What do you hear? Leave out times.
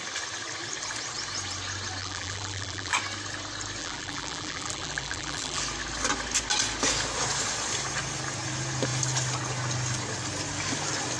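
Chicken curry bubbling and sizzling in an aluminium pot over a wood fire, with scattered knocks and scrapes of a wooden spoon against the pot as it is stirred.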